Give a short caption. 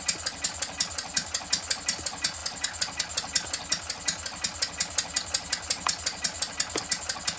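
Twin-cylinder model hot-bulb (semi-diesel) engine running steadily on kerosene, with a quick, even rhythm of sharp ticks from its firing and valve gear.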